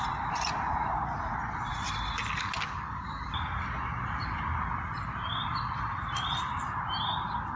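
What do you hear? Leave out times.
Outdoor ambience of small birds chirping in short repeated rising notes over a steady hiss.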